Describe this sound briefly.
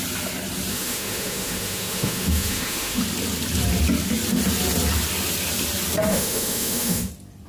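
Kitchen tap running into a sink.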